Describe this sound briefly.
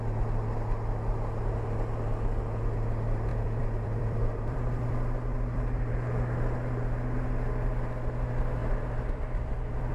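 Honda Gold Wing's flat-six engine at steady cruising speed, with wind and road noise.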